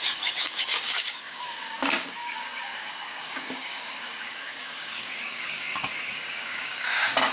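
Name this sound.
knife sharpener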